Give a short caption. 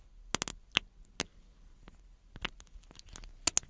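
Close-miked handling of a plastic lip gloss tube and its cap: irregular taps, clicks and short scratchy scrapes, as the cap is worked off and the applicator wand drawn out.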